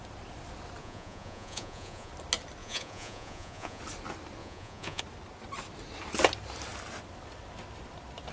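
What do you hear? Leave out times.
Small scattered clicks, taps and rubs of hands pressing short pieces of rubber garden hose into the gap under a window's glass along a wooden sill.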